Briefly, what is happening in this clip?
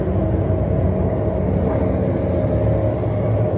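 Several MotoGP four-cylinder racing motorcycle engines running and revving.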